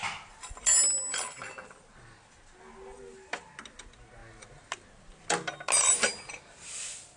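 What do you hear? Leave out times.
Spanners and metal parts clinking and knocking in short sharp strikes that ring briefly.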